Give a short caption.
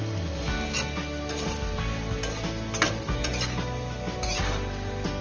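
Potato cubes frying and sizzling in a metal kadhai while a flat metal spatula stirs and scrapes them.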